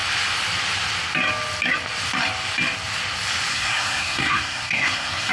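Ginger, pickled chillies and chilli bean paste sizzling in hot oil in a large wok, with a steady hiss. From about a second in, a metal spatula stirs them, scraping and clinking against the wok about seven times with short ringing tones.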